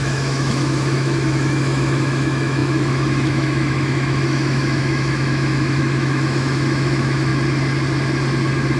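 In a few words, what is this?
blower motor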